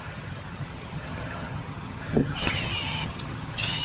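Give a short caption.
Domestic cats meowing for food.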